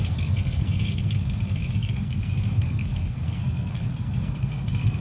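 A car's engine running with a low, steady rumble as a car drives out at low speed.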